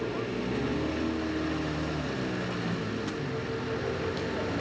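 4x4 car's engine revving up and down as it drives through a muddy water hole, its pitch climbing about a second in, dropping after two seconds and rising again near the end, over a steady hum.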